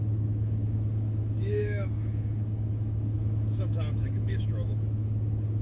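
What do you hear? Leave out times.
Steady low drone of a truck's engine and road noise heard from inside the cab while driving, holding an even level throughout.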